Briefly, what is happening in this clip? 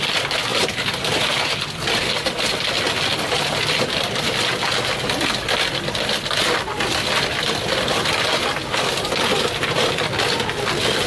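Dense crackling and scraping as ice cream freezes onto a spinning chilled steel roller drum under a gloved hand, over the steady low rumble of the drum machine.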